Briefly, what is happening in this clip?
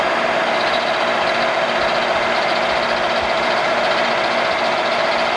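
Milling machine running with a small end mill cutting brazing brass out of the bottom of a bore in a control lever: a steady machine hum with several held tones over a cutting hiss.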